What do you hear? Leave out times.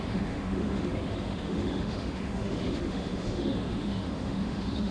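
Aircraft engines humming steadily with a low drone at a distance, while small birds chirp and trill throughout. There is a low rumble of wind on the microphone.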